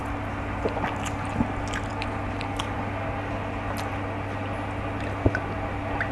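Eating sounds: fried rice eaten by hand from a steel plate, with soft chewing and scattered small clicks, over a steady low hum. A couple of sharper knocks come near the end.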